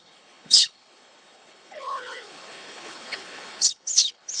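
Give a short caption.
A baby macaque's calls: many short, high-pitched squeaks in irregular clusters, broken by a few longer shrill cries.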